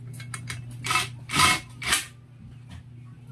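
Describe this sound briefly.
Metal tools and parts clinking and clacking at irregular intervals, with several louder clacks, over a steady low hum.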